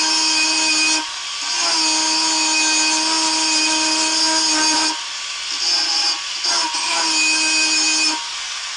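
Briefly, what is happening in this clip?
Angle grinder grinding a spring-steel kukri blade.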